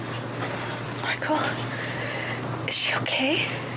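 Soft whispering, breathy and getting stronger about three seconds in, over a low steady hum.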